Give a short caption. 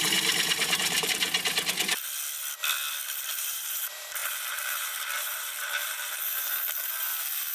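A bowl gouge cuts into a cracked juniper blank spinning on a wood lathe, giving a steady scraping hiss of shavings over the lathe's running.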